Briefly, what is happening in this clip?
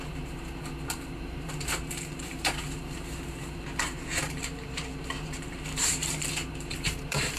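Trading cards and their plastic holders and foil pack wrapping being handled: scattered light clicks, taps and crinkles over a steady low hum.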